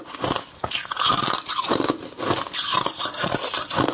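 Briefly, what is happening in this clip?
A person biting and chewing a chunk of white ice, close to a clip-on microphone.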